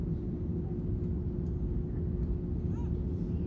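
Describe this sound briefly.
Cabin noise inside an Airbus A330neo taxiing: the Rolls-Royce Trent 7000 engines and airframe make a steady low rumble with a constant hum, level and unchanging throughout.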